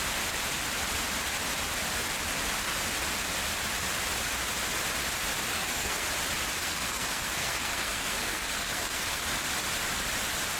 Piata Unirii, Bucharest, Romania - Fountain in the daytime
Sitting on a bench, recording the fountain and people passing with the XY microphone of a Zoom H6.
Municipiul București, România, September 2019